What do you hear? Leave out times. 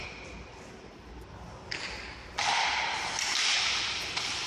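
Ice hockey play in an echoing rink: skate blades scraping the ice in repeated hissing strokes, with sharp knocks of sticks, puck and boards.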